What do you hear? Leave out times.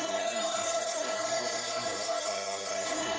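Induction melting furnace running, giving a steady high-pitched electrical whine: one strong tone with many fainter overtones above it, and a few faint clicks.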